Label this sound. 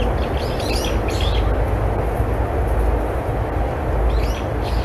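bird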